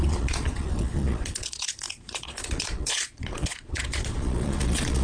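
Foil blind-bag packet crinkling and crackling in the hands as it is worked and pulled open, a dense run of sharp crackles that thins out for a moment in the middle.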